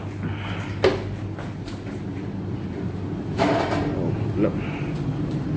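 A steady low machine hum, with a sharp click about a second in and a louder knock or rattle at about three and a half seconds.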